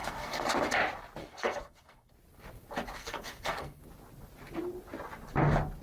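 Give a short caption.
A setter tearing and chewing a cardboard box with its teeth: irregular bursts of ripping, crackling cardboard with short pauses between them.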